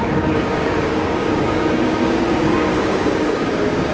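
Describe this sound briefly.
A JR 211 series electric multiple unit pulls out and accelerates past, its traction motor and gear whine rising slowly in pitch over a steady rumble of wheels on the rails.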